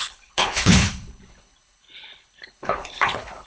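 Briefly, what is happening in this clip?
Handling noise from a plastic USB charger and its cables: scattered light clicks and knocks.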